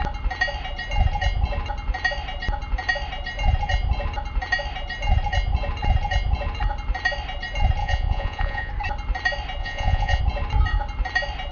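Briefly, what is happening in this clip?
Cowbells on grazing cattle clanking irregularly, several bells ringing at different pitches. Wind gusts buffet the microphone at the same time.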